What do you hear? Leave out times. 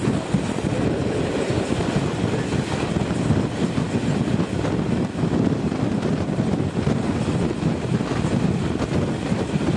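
Train running along the track: a steady rumble of wheels on the rails with a clickety-clack.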